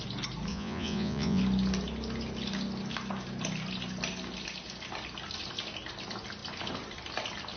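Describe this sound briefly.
Steady frying noise, hot oil hissing and crackling with scattered sharp pops throughout.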